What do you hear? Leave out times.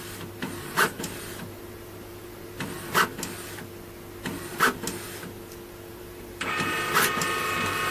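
Epson WP-4545 inkjet printer running a copy job at maximum density.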